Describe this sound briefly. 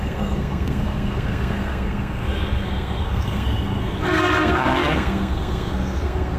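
Steady low outdoor background rumble, like distant road traffic.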